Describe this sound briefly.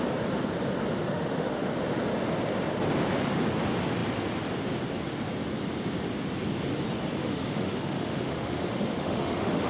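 Ocean surf breaking against the shore, a steady rushing wash mixed with wind.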